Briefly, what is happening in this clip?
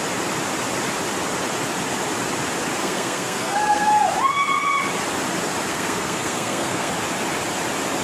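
Small waterfall cascading over rocks: a steady rush of falling water.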